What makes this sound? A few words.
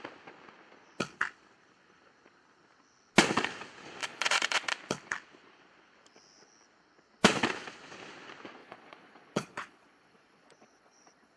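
fireworks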